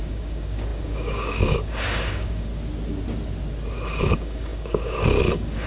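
A sleeping American Staffordshire Terrier/pit bull snoring close to the microphone: three snoring breaths, about a second in, around four seconds in and near the end. A steady low hum runs underneath.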